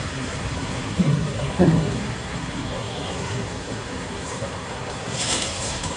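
Steady room noise picked up by the pulpit microphone, with a faint hum. Two dull thumps come about one and one and a half seconds in, the second the louder, and a short rustle comes about five seconds in.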